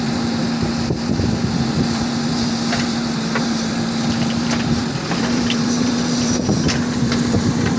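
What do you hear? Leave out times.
JCB 3DX backhoe loader's diesel engine running at a steady drone while it digs and loads, with scattered knocks and clatter of rock and dirt against the bucket and into the tipper truck's steel body.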